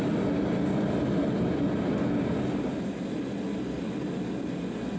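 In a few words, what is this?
forge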